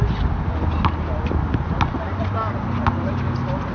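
A basketball dribbled on a hard outdoor court, bouncing about once a second, over a low steady hum.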